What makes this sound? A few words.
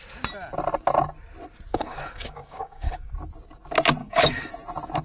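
rifle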